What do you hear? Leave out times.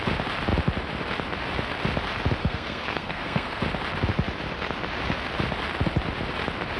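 Dense crackling, hissing noise like heavy rain.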